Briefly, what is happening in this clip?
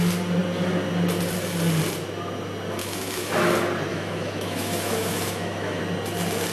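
Robotic wire-feed (MIG) welding arc crackling and hissing as the torch runs a seam on sheet metal.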